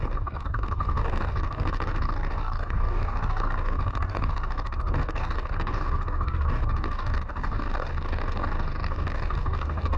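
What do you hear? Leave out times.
Inboard engine of a motorised outrigger fishing boat running steadily under way, a fast even pulsing with a steady whine over it.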